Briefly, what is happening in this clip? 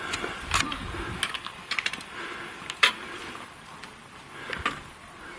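Scattered clicks and crunches of footsteps and small stones on a loose rocky slope, with faint voices in the distance.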